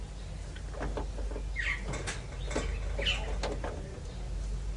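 Scattered small clicks and taps, with a few short squeaks, as a metal lock linkage bar is worked back onto its clip on the door lock actuator inside a Holden Commodore VE door.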